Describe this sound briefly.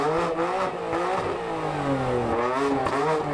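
BMW F80 M3's twin-turbo inline-six revved in a quick series of blips, the note rising and falling with each one, through VRSF downpipes and a non-resonated AWE Switchback exhaust with its valves open.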